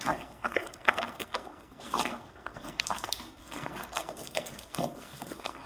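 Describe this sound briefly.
A horse biting into and chewing a wedge of watermelon, with irregular crunching bites.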